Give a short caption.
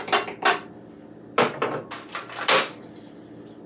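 Clinks and knocks of kitchenware against a stainless steel stand-mixer bowl while powdered sugar is added.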